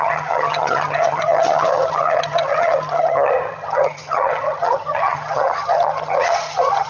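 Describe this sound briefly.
A pack of hunting hounds baying and barking without pause on wild boar.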